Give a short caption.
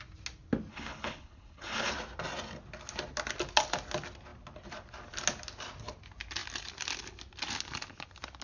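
Hard plastic parts of a small RC helicopter and its transmitter being handled, giving scattered sharp clicks and knocks.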